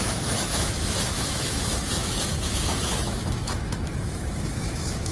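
Clear plastic cap crinkling and rustling as it is stretched over a person's head, with scattered faint crackles over a steady hiss.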